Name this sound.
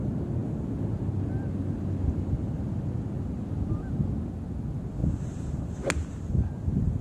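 golf shot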